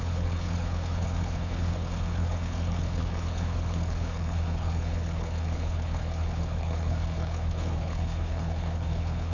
Sound effects > Objects / House appliances
Subject : Recording small and "sound broken" desk fan. A 4 blade 9.5cm blade to blade (Diameter) fan. Date YMD : 2025 July 03 Location : Albi 81000 Tarn Occitanie France. Indoors. Sennheiser MKE600 with stock windcover P48, no filter. Weather : Processing : Trimmed in Audacity.